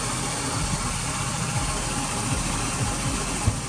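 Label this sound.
running water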